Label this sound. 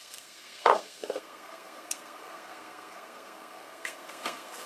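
kitchen knife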